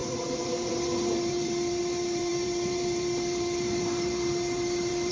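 Table-moving CNC router spindle running with a steady whine while drilling holes in aluminium extrusion. Near the end a short, louder, harsher burst of cutting noise comes as the bit plunges into the metal.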